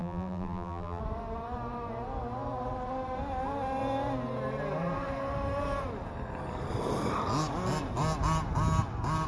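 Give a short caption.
Large-scale RC cars running, their motors revving up and down in pitch.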